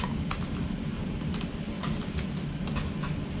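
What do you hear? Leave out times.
Scattered faint clicks and taps of a small box being handled and turned over in the hands, over a steady low hum of room noise.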